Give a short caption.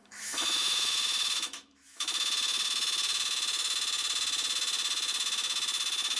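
Robot-mounted low-recoil pneumatic air hammer hammering.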